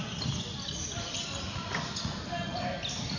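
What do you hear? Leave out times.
Indoor basketball game sounds: a ball bouncing on the hardwood court, short high shoe squeaks and scattered voices, echoing in a large gym.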